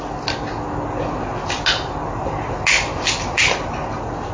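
Sharp cracks and clicks of snow crab leg shell being broken apart by hand: a few faint clicks, then three louder cracks about three seconds in.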